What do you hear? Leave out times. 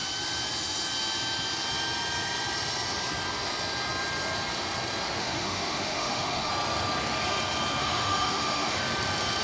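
London's Air Ambulance MD 902 Explorer helicopter running on the ground with its rotor turning, giving a steady high turbine whine.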